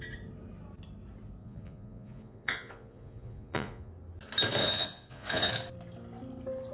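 Ice cubes tipped from a plastic scoop into a glass tumbler, clattering against the glass in two bursts. Before that come two short knocks as the empty glass is set down on a wooden coaster.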